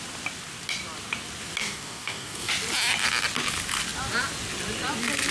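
Coconut husk being torn off on a pointed husking stake: sharp cracks of fibre splitting at irregular intervals, with two longer rasping tears, one about halfway through and one near the end.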